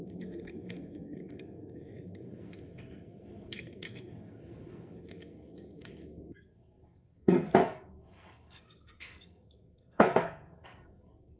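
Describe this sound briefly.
Metal clicks and clinks of a bicycle crankset, its chainring bolts and a hex key being handled and set down on a wooden tabletop.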